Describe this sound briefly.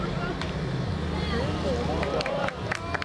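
Basketball game sounds: sneakers squeaking on the court and players' voices.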